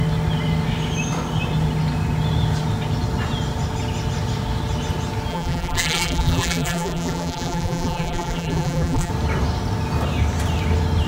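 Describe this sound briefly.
Small birds chirping in short series over a steady low hum.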